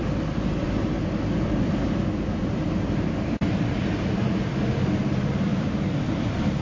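Road noise of a moving vehicle in city traffic, a steady dense rumble heard from inside the vehicle, with other motorbikes and buses passing alongside. It breaks off for an instant about three seconds in and carries straight on.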